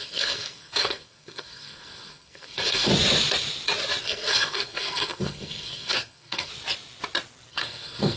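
A spoon clinking, tapping and scraping against a small bowl as rose water is added to gram flour to make a paste, with irregular sharp clicks and a rougher stretch of handling noise about three seconds in.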